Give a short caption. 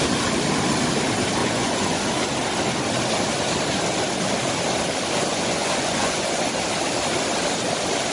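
Water of a mountain stream rushing over small waterfalls into rock pools.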